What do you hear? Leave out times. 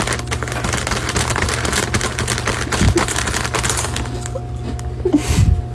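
Plastic packet crinkling as a kitten noses at it.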